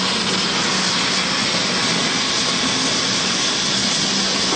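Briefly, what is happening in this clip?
Steam traction engines working under load as they haul a heavy locomotive on a low-loader trailer, passing close by with a loud, steady hiss of steam over their running.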